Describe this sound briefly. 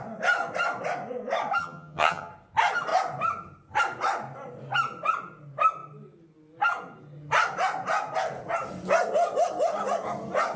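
Dogs barking rapidly and repeatedly at a cobra, an alarm-and-attack barking.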